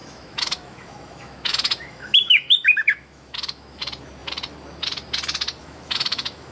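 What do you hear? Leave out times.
Caged decoy bulbul singing short bubbly phrases of quick warbled notes again and again, mixed with single sharp call notes.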